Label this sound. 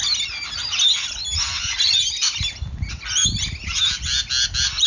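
lorikeet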